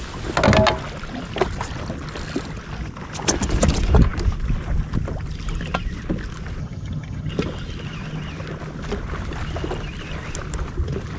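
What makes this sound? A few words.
jet ski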